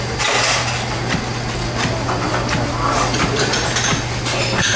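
Restaurant kitchen clatter: dishes and utensils knocking and clinking at irregular moments, with a loud clank about half a second in and another near the end, over a steady low hum.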